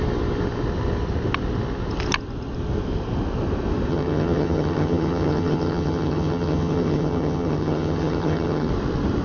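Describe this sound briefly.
Honda Ruckus scooter's 49cc single-cylinder four-stroke engine running steadily while riding at speed, under a heavy wind rumble on the microphone.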